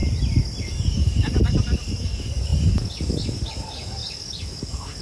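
Outdoor ambience: a steady high-pitched insect drone, with a bird calling in a quick run of short chirps in the second half, over gusty wind rumbling on the microphone.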